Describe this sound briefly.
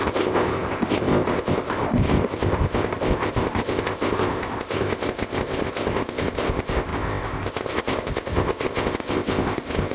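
Aerial fireworks display: a dense, continuous barrage of shell bursts and crackling.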